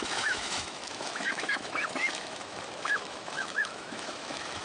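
A flock of young domestic ducks feeding and giving short calls now and then, several in quick succession about a second and a half to two seconds in and again after three seconds.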